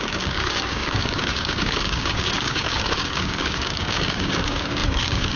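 Steady rushing, crackling noise on a walking action camera's microphone, dotted with frequent small clicks: outdoor handling and wind noise with footsteps on stone paving.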